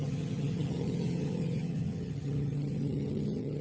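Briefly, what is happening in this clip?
Engines of passing motorcycles and cars.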